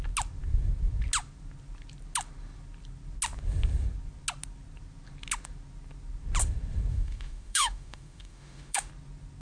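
Close-miked ASMR mouth sounds: wet kisses and lip pops, about one a second, each a short pop falling quickly in pitch. Soft low rumbles swell in behind them a few times.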